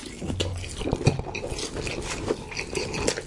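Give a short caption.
Close-miked eating of spicy sauced fried chicken: steady wet chewing with frequent crunchy, crackling bites and sticky mouth sounds.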